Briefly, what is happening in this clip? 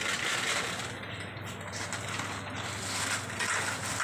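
Shop room noise: a steady low hum under a background hiss, with a handful of sharp clicks and knocks scattered through it.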